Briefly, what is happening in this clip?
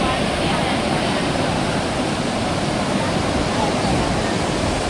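Steady rush of ocean surf on a sandy beach, an even roar of breaking waves at constant level.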